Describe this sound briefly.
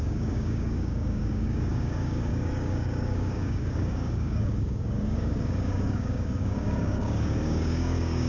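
Utility ATV engine running as the quad is ridden along a trail, its pitch wavering up and down with the throttle throughout.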